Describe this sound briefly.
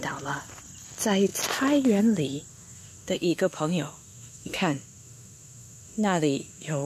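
A person speaking slowly in short phrases with pauses, over a continuous high-pitched insect trill, as of crickets.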